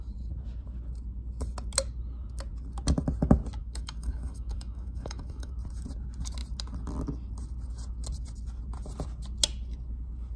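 Scattered small clicks, taps and crinkles as fingers press black electrical tape and a red wire onto a thin oval of aluminium can on a workbench, with a sharper click about two seconds in and another near the end. A low steady hum runs underneath.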